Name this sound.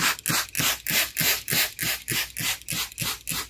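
grater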